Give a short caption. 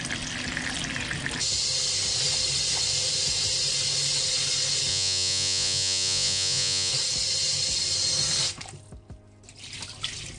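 Kitchen tap running into a stainless steel sink while okra is rubbed clean by hand in a steel bowl.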